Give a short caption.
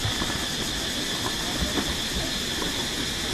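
Steady, high insect droning from the surrounding jungle, with a fast pulsing edge, and a few soft thumps of bare feet stepping on rocks.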